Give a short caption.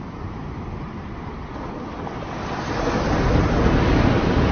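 Stormy noise of crashing waves and gusting wind.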